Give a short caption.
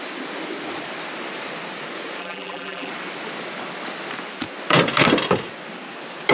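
A metal spoon handling cream at a camp bench.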